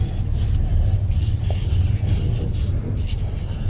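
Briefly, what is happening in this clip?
Red marker pen drawing circles on paper, a series of faint scratchy strokes one after another, over a steady low hum.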